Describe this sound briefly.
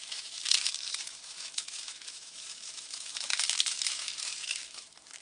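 Puffed rice cakes being broken up by hand.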